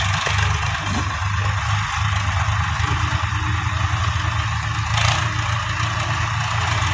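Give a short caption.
Diesel tractor engine running as it hauls a loaded trolley, its low steady hum growing louder as the tractor comes closer.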